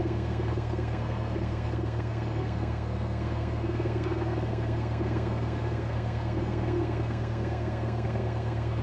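Cessna's piston engine idling with a steady, even drone, heard from inside the cockpit.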